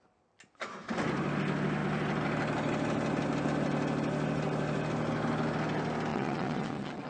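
A motor switching on with a click and running steadily for about six seconds, tilting the equipment back up, then winding down near the end.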